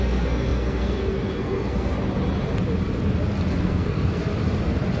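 Steady road noise of highway traffic, with a low rumble.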